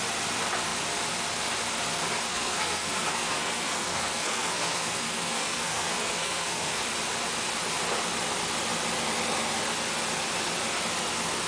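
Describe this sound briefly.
Rice milling machine running steadily.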